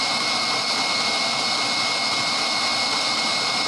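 Electric stand mixer running steadily at high speed, whipping cream with pumpkin, maple syrup and cinnamon into a pavlova filling: a steady high motor whine over a rushing whir.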